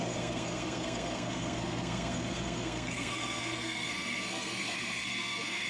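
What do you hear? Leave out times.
Band saw running and cutting a cedar board along a curved line, a steady motor hum under the hiss of the blade in the wood.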